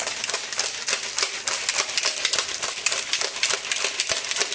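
A protein shaker cup full of liquid shake being shaken hard by hand, the contents knocking back and forth inside in a loud, fast, even rattle of sharp knocks.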